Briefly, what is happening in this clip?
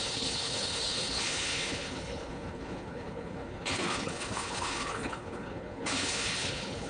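Long Island Rail Road M7 railcar toilet going through its flush cycle.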